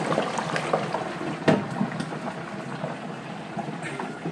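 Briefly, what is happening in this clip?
Hot oil in an electric turkey deep fryer bubbling and sizzling hard as a whole turkey is lowered slowly in, with a constant crackle.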